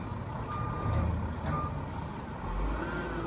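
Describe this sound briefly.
WhiteGMC WX64 garbage truck running, its engine rising and falling in pitch.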